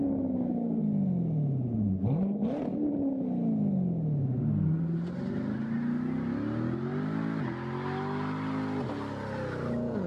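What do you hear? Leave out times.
2014 Corvette Stingray's V8 through a custom performance exhaust, free-revved again and again, the pitch rising and falling with each blip and sharp cracks between some revs.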